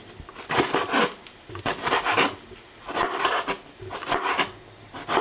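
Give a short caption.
Knife chopping food on a cutting board.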